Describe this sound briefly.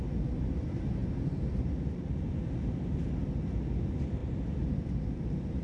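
Steady cabin noise inside an Airbus A319-100 during descent: the rumble of engines and rushing air heard from a window seat over the wing, with a faint steady hum above it.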